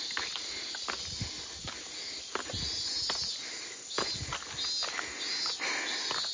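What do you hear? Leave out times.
Footsteps of a person walking outdoors: an irregular run of steps and scuffs.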